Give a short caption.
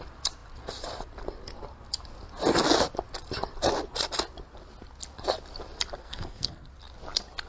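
Close-miked eating: a person slurping wide flat noodles from a spicy soup in several loud slurps, with wet chewing in between.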